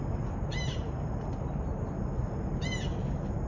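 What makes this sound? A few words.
blue jay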